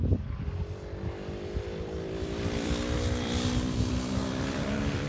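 Sport motorcycle engine running as the bike rides along the track, its steady note falling slightly in pitch, over a low rumble.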